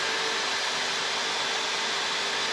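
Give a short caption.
Small CNC router spindle running at a steady high speed while its bit carves lettering into a board, a constant whine over the rushing of dust-extraction suction at the bit.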